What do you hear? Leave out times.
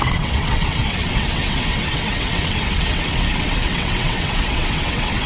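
Small electric motors and plastic gearing of a motorized Lego Technic Volvo L350F wheel loader whining steadily as it drives through snow.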